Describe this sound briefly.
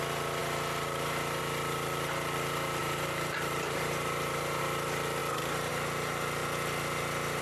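Small gasoline engine of a hydraulic log splitter running steadily while the ram drives a large round onto the wedge.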